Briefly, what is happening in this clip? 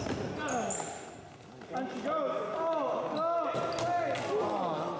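Players' voices and calls ringing in a large sports hall.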